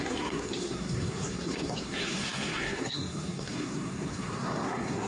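Water trickling and sloshing gently, with a few faint small clicks.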